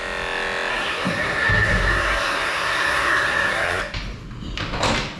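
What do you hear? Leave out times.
Cordless electric dog clipper running steadily as it shaves through a dog's coat.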